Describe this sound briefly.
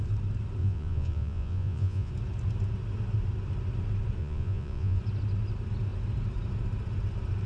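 Jaguar E-type's engine running at a steady cruise, a continuous low drone mixed with tyre and wind noise.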